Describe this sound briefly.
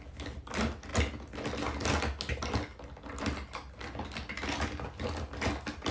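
Irregular light taps and clicks of fingertips or nails tapping a smartphone screen.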